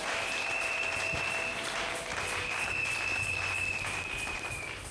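Crowd applauding with quick clapping, over which a high, steady whistle-like tone is held twice for a second or two each time.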